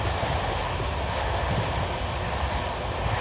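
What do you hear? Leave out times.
Indian Railways passenger train running at speed, heard from on board: a steady rumble and rattle of wheels on the track.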